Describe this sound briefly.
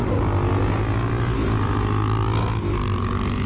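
Suzuki DR-Z400SM single-cylinder four-stroke engine running while the bike is ridden, its pitch falling and rising with the throttle.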